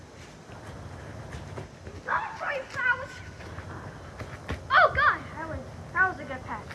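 Distant voices calling out in a few short shouts across a field, the loudest about four and a half seconds in, with a single sharp knock just before it.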